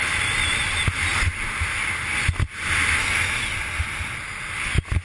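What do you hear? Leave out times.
Snowboard sliding and scraping over hard-packed snow with wind rushing past a rider-worn camera, a steady loud rush that swells and eases through the turns.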